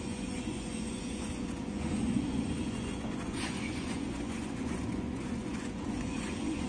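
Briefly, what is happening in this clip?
Factory machinery running with a steady low hum and a constant mid-pitched tone.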